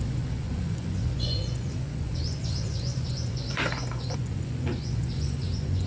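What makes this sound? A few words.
click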